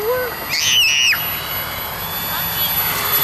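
A few short high-pitched calls that bend in pitch. The loudest and highest comes about half a second in and lasts about half a second.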